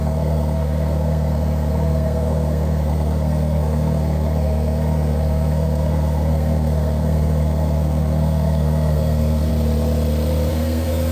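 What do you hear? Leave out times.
The 2010 Ferrari 458's 4.5-litre V8 idling steadily after a cold start, the engine note holding even with no revving.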